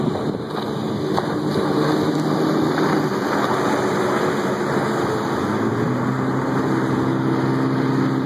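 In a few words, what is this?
motorboat engine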